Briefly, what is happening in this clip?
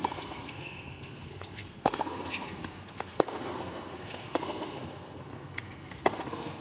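Tennis rally.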